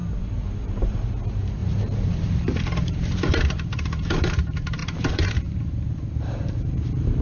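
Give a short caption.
Honda dirt bike engine running at low revs.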